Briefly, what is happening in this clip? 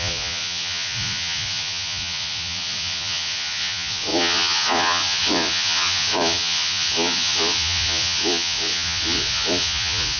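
Beef tripe, tomatoes and onions sizzling steadily in a non-stick frying pan.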